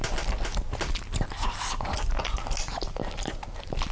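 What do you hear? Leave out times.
Close-miked chewing and eating sounds as fufu and mackerel in okra soup are eaten by hand: irregular mouth smacks and clicks throughout.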